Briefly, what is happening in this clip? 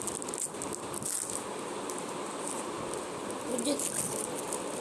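A Pokémon card pack being opened and its cards handled: irregular crinkles and rustles of the wrapper and cards, over a steady whirr from a spinning ceiling fan.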